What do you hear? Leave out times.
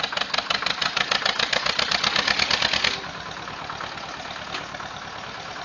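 Zetor 25A tractor's two-cylinder diesel engine running with a rapid, even chug as the tractor drives past.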